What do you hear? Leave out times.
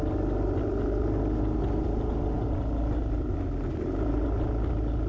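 Royal Enfield motorcycle engine running steadily at road speed.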